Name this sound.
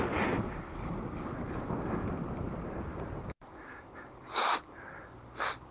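wind noise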